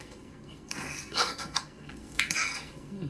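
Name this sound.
cutlery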